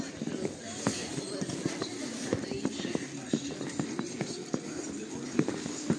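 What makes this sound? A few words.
footsteps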